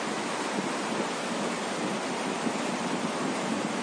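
Steady rushing noise of a swollen, fast-flowing river running over rocks in high water.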